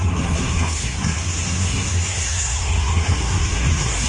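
Fireworks display going off continuously: a steady low rumble with dense crackling and hiss, and no single big bang standing out.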